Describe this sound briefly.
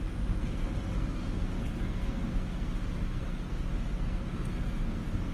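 Steady engine drone and road noise of a roadways bus under way, heard from inside the cabin near the front.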